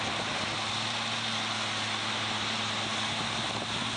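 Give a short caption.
Marine engine running steadily at high revs under a loud, constant rush of water spray and wind.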